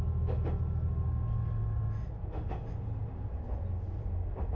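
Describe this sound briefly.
KiHa 20-series diesel railcar running along the line, heard from inside the car.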